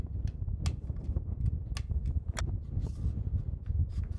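Steady wind rumble on the microphone, with many light scattered clicks and knocks from the rifle being handled on the bench. No shot is fired.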